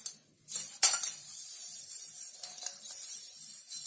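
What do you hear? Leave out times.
Wheat flour being rubbed and swirled around inside a greased steel pot.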